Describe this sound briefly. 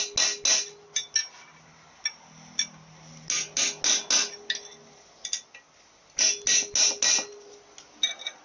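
Hammer striking a long drift held against the old bush in a cast iron Powerglide transmission case, tapping the bush out.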